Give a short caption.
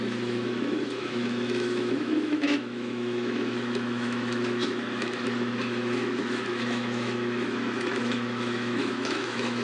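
Nama cold press juicer's motor running with a steady hum.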